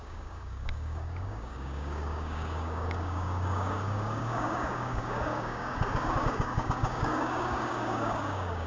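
Ford F-150 EcoBoost twin-turbo V6 revving as the pickup tries to climb out of deep snow where it is stuck. The engine note rises about half a second in, holds high, then drops away near the end, with a quick run of thumps around two-thirds of the way through.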